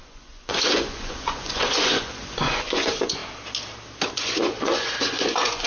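Clicks and clatter of hot-swap hard-drive caddies being unlatched, slid out of a rack server's front drive bays and set down, an irregular string of sharp knocks, some with a short metallic ring.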